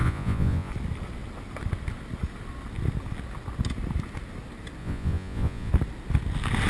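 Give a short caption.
Wind buffeting a GoPro's microphone.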